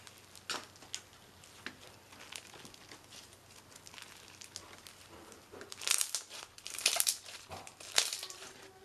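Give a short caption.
Thick, crunchy slime with blue beads being stretched and squeezed by hand, giving off crackling, popping clicks.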